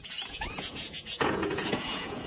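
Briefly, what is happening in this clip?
Several caged zebra finches calling, many short calls one after another throughout, mixed with wing flutters as the birds move about.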